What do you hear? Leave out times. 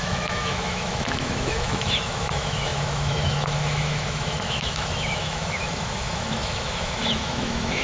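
Open-air pasture ambience: scattered bird chirps and insect noise over a steady hiss, with a few sharp ticks and knocks.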